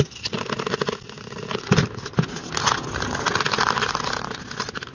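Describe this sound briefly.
Hand work on a small metal model car: scattered sharp clicks and knocks of parts and tools.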